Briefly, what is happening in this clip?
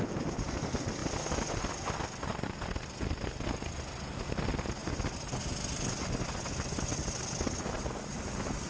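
Hire kart's engine running at racing speed, heard close up from a camera mounted on the kart, with wind buffeting the microphone.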